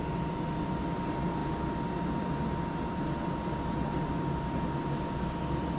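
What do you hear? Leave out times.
Train running on rails: a steady rumble with a constant whine.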